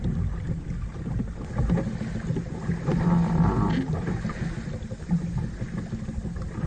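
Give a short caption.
Water rushing and splashing along the hull of a small Welsford Navigator sailing dinghy moving under sail through choppy water, with wind buffeting the microphone.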